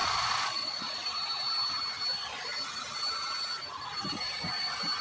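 Electric heat gun blowing hot air on a cricket bat's face to strip the old stickers: a steady high whine over a rushing airflow, with the rush easing after about a second.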